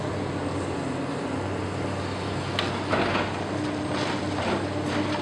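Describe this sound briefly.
Hydraulic demolition excavator working a concrete building with its shear: the diesel engine and hydraulics run steadily, with tones that come and go under load, while concrete cracks, crunches and rubble clatters down in frequent sharp hits.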